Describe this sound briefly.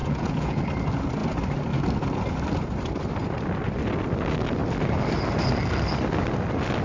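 Thunder Road wooden roller coaster train running along its wooden track at speed, a steady loud rumble.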